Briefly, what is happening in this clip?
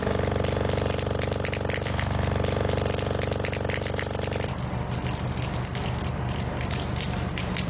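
Thin stream of water pouring from a tube and splashing steadily.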